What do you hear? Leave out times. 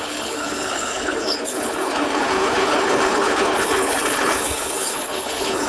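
Belt-driven drill press running at a spindle speed too fast for aluminum, its bit cutting through an aluminum AR-15 lower receiver: a steady motor hum under the noise of the cutting.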